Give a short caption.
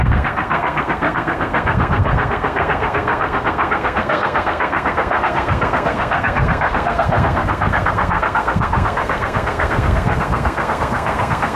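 Distant steam locomotive 3801 working hard, its exhaust beats coming fast and steady.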